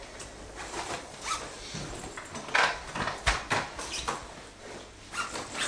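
Food and containers being handled in an open refrigerator: rustling and scraping with a few sharper knocks about three seconds in.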